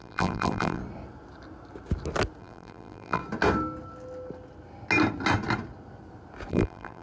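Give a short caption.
Sauce cooking in a frying pan with a steady hiss, while a wooden spoon stirs it, knocking and scraping against the pan, and cookware clatters in several short bursts.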